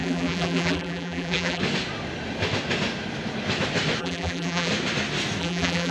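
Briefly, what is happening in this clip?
Freight train rolling past, its car wheels clacking over the rail joints again and again over a steady rumble.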